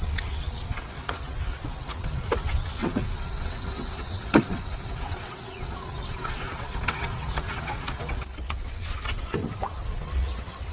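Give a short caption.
Steady high-pitched buzzing of insects.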